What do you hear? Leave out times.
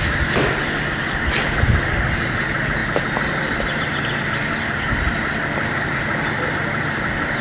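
Rural tropical outdoor ambience: a steady, high-pitched insect drone, with short, falling high chirps scattered irregularly throughout.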